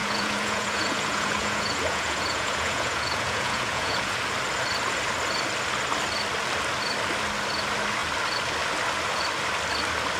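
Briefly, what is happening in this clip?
Shallow rocky river running over stones: a steady rush of water.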